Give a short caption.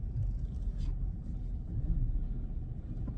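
Car engine idling: a steady low rumble heard from inside the cabin, with a faint click or two.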